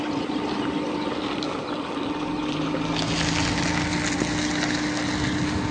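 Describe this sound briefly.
A vehicle engine idling with a steady hum, under outdoor wind and handling noise.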